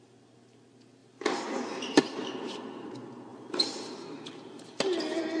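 A second and a half of silence, then a tennis rally on an indoor hard court: the ball bouncing and being struck with rackets, with a sharp hit about one and a half seconds in and further hits about three and a half and four and a half seconds in.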